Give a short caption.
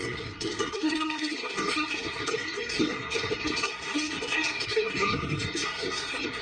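Cowbells on grazing cattle ringing continuously, many bells clanging at once and overlapping.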